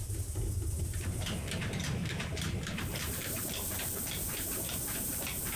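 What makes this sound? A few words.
rice mill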